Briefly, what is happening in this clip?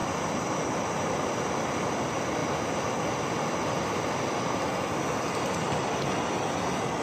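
Handheld gas torch burning with a steady rushing noise, its flame held against the base of a magnesium anode rod to heat it toward ignition.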